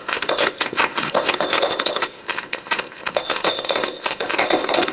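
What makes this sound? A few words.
torch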